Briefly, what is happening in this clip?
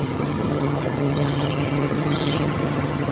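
Small birds chirping.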